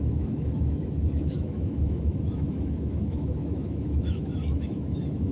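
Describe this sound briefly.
Steady airliner cabin noise in flight, a low even rumble of engines and airflow heard from inside the cabin at a window seat.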